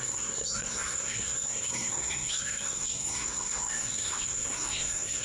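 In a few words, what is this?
room noise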